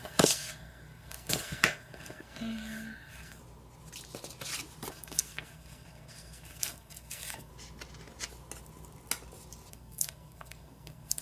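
Paper stickers and sticker sheets being handled on a planner page: scattered short clicks, snips and paper rustles, loudest about a half and one and a half seconds in.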